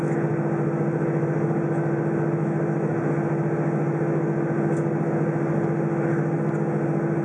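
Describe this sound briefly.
Cabin noise inside an Airbus A320 on the ground: a steady drone of the engines at idle and the cabin air system, with a strong, even low hum.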